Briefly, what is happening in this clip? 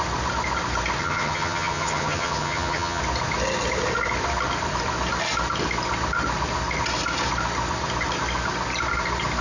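Air bubbling from an aquarium airline in a small tank: a faint steady trickle with many small bubble pops, over a steady low hum.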